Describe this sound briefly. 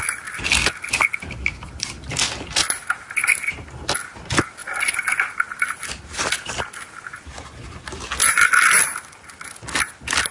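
Sticker-paper layers of a toy surprise capsule being peeled open and handled by hand: irregular rustling and tearing with small clicks of plastic pieces.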